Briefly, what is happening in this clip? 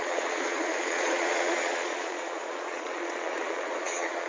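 Small Baltic Sea waves washing onto a sandy shore.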